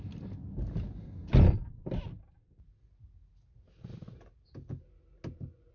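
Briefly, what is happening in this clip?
Mechanical clicks and knocks from a car's doors and fittings being worked.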